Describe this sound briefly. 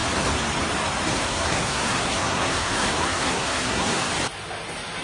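Muddy flash-flood torrent rushing down a hillside: a dense, steady rush of water.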